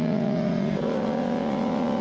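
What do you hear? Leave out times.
Yamaha R3's 321 cc parallel-twin engine run hard around a track, its pitch climbing and falling as the rider accelerates, shifts and brakes.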